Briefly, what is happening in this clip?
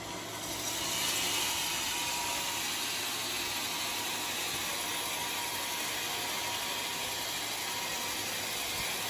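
Large vertical band saw ripping a squared teak log into boards: a steady, dense cutting hiss of the blade in the wood.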